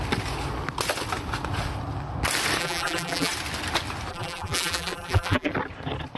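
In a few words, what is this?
footsteps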